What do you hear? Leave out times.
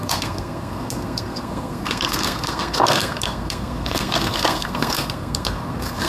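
Clear plastic zip-lock bags crinkling and rustling as hands rummage through them.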